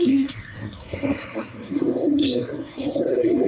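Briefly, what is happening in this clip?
A flock of domestic pigeons cooing: many low, throaty coos overlapping continuously. A few short high-pitched sounds stand out now and then.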